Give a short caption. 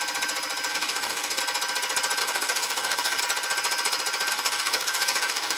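Milling machine running a slitting saw through a steel lathe banjo, cutting its clamping slot: a steady mechanical whir with a dense, high ringing from the saw teeth in the steel.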